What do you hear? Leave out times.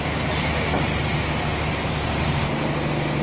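Large band sawmill running steadily.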